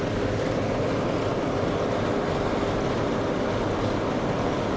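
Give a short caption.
Steady engine and road noise inside a moving minibus at cruising speed: an even, unbroken drone of engine, tyres and wind, with a faint constant hum running through it.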